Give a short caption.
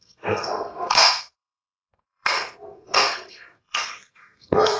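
Clear acrylic front lens of a Citroën C3 Aircross instrument cluster being pressed onto its plastic housing, the clips snapping home in about seven sharp plastic clicks.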